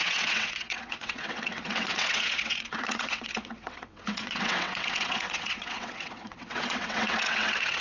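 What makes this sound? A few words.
candy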